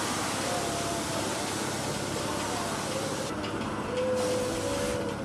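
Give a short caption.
Voices and chatter of people on amusement-park rides.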